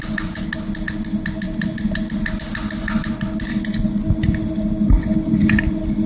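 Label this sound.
toy watch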